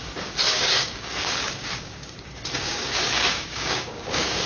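Plastic wrap and packing material rustling and crinkling in several short bursts as it is pulled off a metal planter pot.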